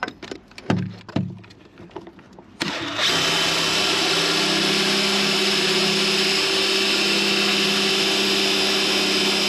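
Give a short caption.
Power drill driving a 1-1/8-inch hole saw on an extension to bore a hole: a few knocks.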